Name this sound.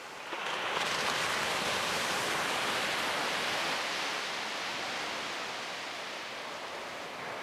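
ocean waves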